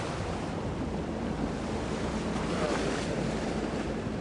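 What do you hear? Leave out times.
Water rushing and splashing along the bow of a moving boat, with wind buffeting the microphone.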